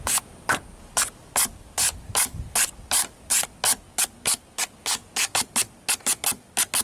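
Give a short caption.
A plastic card swept over a vinyl sticker on a car body to push out air bubbles.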